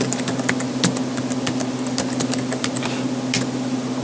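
Typing on an iPad's on-screen keyboard: a run of light, irregular taps, with one louder tap about three and a half seconds in. A faint steady hum lies underneath.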